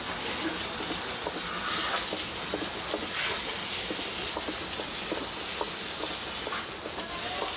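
Steady hiss of steam from a food steamer, with scattered light clicks and knocks.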